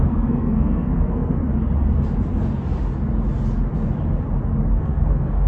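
Steady low rumble with a faint hum, like background traffic or room noise, with no distinct event. A few faint light rustles come around the middle.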